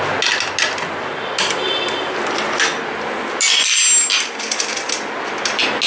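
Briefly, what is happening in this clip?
Scattered metallic clicks and clinks of hand tools and bicycle parts as a mountain bike's rear derailleur is fitted and adjusted.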